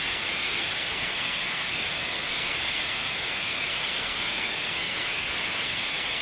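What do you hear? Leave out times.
Blade 180QX quadcopter's motors and propellers heard through its onboard camera's microphone.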